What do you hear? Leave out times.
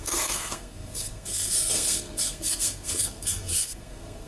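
Flour and baking powder being sifted through a round metal sieve.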